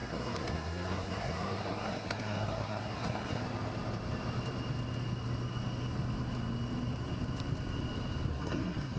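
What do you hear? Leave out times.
Airliner's jet engines heard from inside the cabin while taxiing: a steady low hum.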